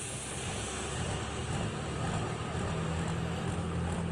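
Turbocharged diesel engine of a Fendt 930 pulling tractor running steadily at low revs while the tractor stands still. Its note firms up about three seconds in.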